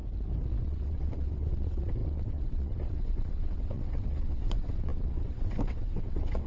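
Steady low rumble of a moving vehicle, engine and road noise, with a few faint clicks in the second half.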